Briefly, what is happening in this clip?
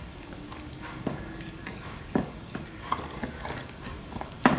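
A spoon stirring a thick spice-and-gram-flour marinade in a glass bowl.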